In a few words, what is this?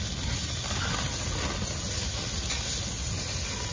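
burger sizzle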